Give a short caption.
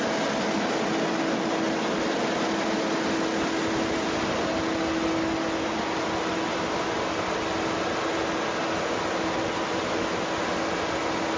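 A 150 kW diesel generator set running at a steady speed: a loud, even mechanical noise with a constant humming tone over it.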